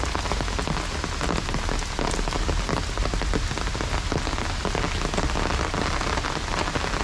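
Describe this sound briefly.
Heavy rain falling steadily, its drops pattering on an umbrella and on the wet paved path in a dense crackle of individual hits, over a steady low rumble.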